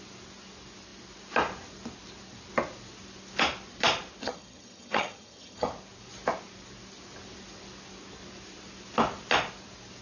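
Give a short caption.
Knife cutting green tomatoes on a wooden cutting board: sharp, irregular knocks of the blade striking the board, in short runs of several cuts separated by pauses.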